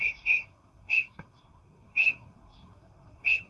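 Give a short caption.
Small birds chirping: about fifteen short, loud chirps at irregular intervals, some in quick pairs, with fainter, higher calls in between.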